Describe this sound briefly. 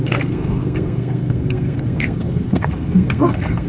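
A small boat's engine running steadily at a low, even hum, with scattered light clicks and splashes from the handline and water on top.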